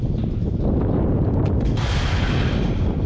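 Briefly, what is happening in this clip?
Wind buffeting the microphone in a heavy, continuous low rumble.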